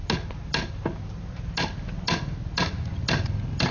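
Hammer driving nails through a wooden seat piece into a chair's back leg, with steady sharp blows about two a second.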